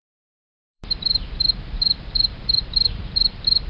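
A cricket chirping steadily, about three short chirps a second, starting about a second in after silence.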